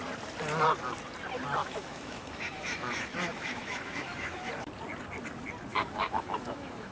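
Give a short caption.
A flock of mallard ducks and Canada geese quacking and honking while crowding to be fed.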